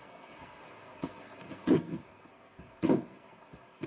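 Kitchen knife cutting through a halved onion onto a wooden cutting board: a faint knock, then two sharp knocks about a second apart.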